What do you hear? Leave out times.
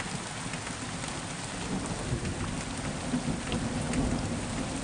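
Steady rain throughout.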